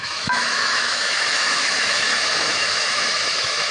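Hot ghee tadka with fried onions and Kashmiri red chili poured from a pan onto chicken nihari, sizzling in a steady hiss. A metal clink of the pan comes about half a second in.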